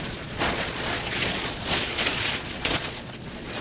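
Plastic mailer bag and plastic wrapping crinkling and rustling as a package is pulled open by hand, in uneven surges.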